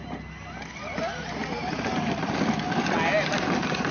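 A child's battery-powered ride-on toy jeep driving, its small electric motor and gearbox running with a steady low hum as the plastic wheels roll over concrete. Voices of people talking grow louder in the second half.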